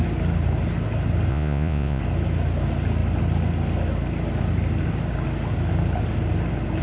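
A steady low motor hum running evenly, with no distinct events.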